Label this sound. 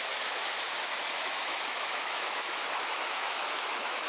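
stream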